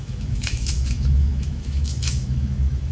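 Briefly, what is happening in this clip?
Fresh basil leaves torn by hand over a plate of spaghetti.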